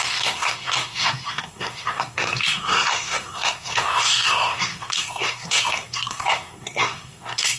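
A person chewing a mouthful of microwaved broccoli: irregular crunches and clicks of biting and chewing.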